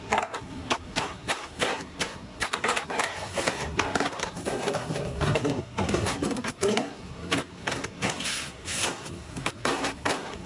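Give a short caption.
Aluminium drink cans and small plastic yogurt-drink bottles clicking and clattering as they are set into clear plastic fridge-organiser bins.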